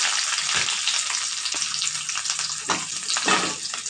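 Garlic cloves, ginger and lentils sizzling in hot oil in a metal pan, with a steady hiss. A perforated steel ladle stirs them, scraping the pan a few times.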